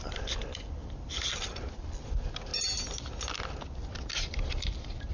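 Metal clicks and rattles from an AK rifle's lower handguard retainer latch being flipped and the handguard worked loose, with one sharp ringing metallic click about three seconds in.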